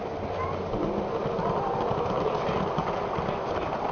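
Model train rolling past close by on the layout track: a steady rumble of wheels with a rapid, irregular clicking over the track.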